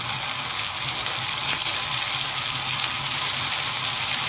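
Pieces of yeast dough (baursaki) deep-frying in hot oil in a small kazan: a steady sizzle that grows a little louder as more pieces go into the oil.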